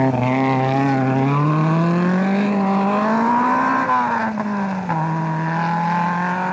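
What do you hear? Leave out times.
Rally car engine running at high revs.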